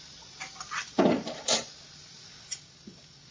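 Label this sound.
ladle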